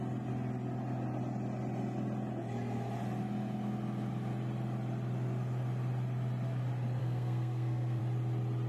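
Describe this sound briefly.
Rice combine harvester running at work: a loud, steady drone of its engine and threshing machinery.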